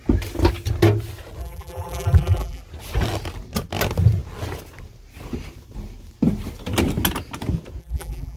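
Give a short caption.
Irregular knocks, scuffs and rustles of footsteps and a handheld phone being moved about while walking, over a low steady hum.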